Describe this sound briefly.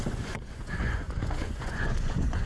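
Wind rushing over a helmet-mounted camera's microphone, with tyre noise and the rattle and knocks of a mountain bike descending a dirt forest trail at speed.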